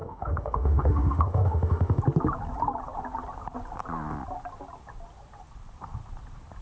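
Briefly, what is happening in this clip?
Muffled underwater sound through an action camera's waterproof housing: gurgling and rushing river current with irregular knocks and scrapes as gloved hands handle gear near the camera.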